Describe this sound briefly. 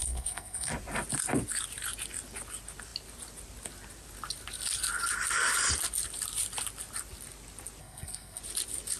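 A cat eating from a ceramic bowl: quiet chewing and crunching with several small sharp clicks.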